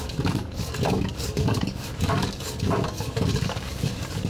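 Whole oiled potatoes tumbling and rolling around a large stainless steel mixing bowl as it is swirled to toss them, a rumbling roll that swells about every half second.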